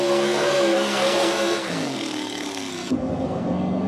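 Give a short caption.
Gasoline 4x4 pulling truck's engine held at high revs under load during a pull, its pitch steady.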